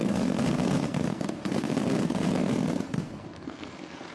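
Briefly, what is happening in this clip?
La Rosa aerial fireworks display: a rapid run of shell bursts and bangs with crackling between them.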